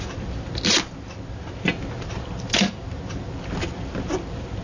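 Handling of a motorcycle tyre and wheel on a towel-covered bench: four short, sharp scuffs about a second apart, the loudest at about one second and just before three seconds.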